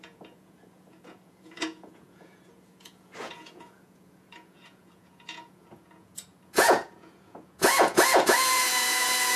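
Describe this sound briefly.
Power drill spinning in bolts.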